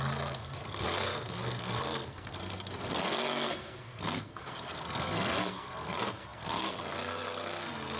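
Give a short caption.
Monster truck engine revving hard, its pitch climbing and falling again and again.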